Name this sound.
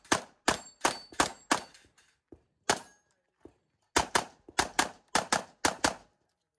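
handgun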